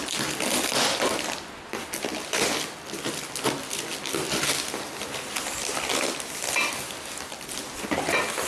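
Cardboard packaging rustling and being pulled apart, with irregular knocks and clanks of black metal hammock-stand tubes being lifted out and knocking together, a few clanks ringing briefly.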